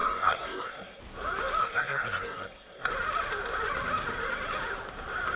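A flock of geese honking, a steady chorus of calls that breaks off briefly now and then.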